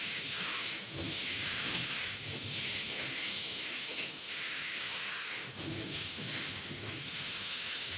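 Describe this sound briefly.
Handheld shower sprayer running steadily onto wet hair and splashing into a barber's ceramic wash basin as the hair is rinsed.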